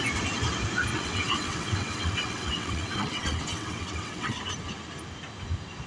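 Empty freight flat wagons rolling past on the track: a steady rumble with a few sharp clicks of wheels over the rail, fading away as the end of the train moves off.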